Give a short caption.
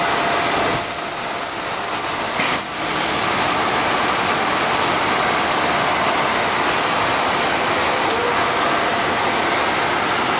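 Blown-film plastic extrusion machine running: a steady, even machine noise with a constant whine, dipping briefly a few times.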